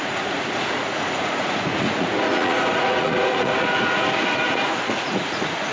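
Freight train rolling past with a steady rushing noise and wind on the microphone. About two seconds in, a locomotive horn sounds one long chord of several tones for roughly two and a half seconds.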